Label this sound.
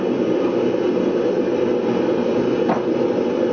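hammer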